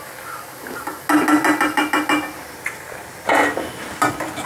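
Metal slotted spoon scraping and clinking against a stainless steel kadai while lifting fried bondas out of the hot oil. A quick run of ringing scrapes comes about a second in, and two more strikes come near the end.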